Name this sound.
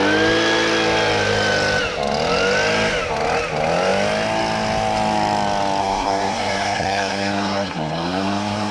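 leaf blower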